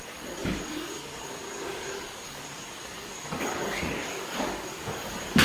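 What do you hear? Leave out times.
Irregular footsteps and soft shuffles on a bare floor, with occasional sharper knocks from handling, as someone walks through an empty house.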